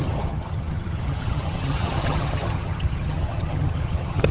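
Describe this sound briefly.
Wind buffeting the microphone as a steady low rumble.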